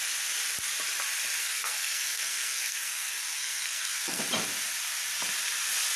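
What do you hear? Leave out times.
Chicken drumsticks sizzling steadily in hot oil in a frying pan, while a spoon scrapes the leftover marinade from a glass dish into the pan. There are a few short knocks and scrapes of the spoon against the dish and the pan.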